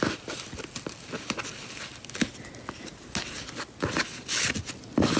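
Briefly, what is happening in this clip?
A ribbon being untied and slid off a cardboard gift box, with soft rustling and scattered light taps and clicks of hands on the box.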